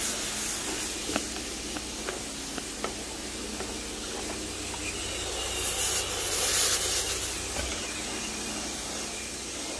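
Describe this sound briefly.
Carpet pre-spray hissing from a pressurized spray wand in repeated bursts as the enzyme stain solution is misted over the carpet, with a steady low hum of equipment underneath and a few light clicks.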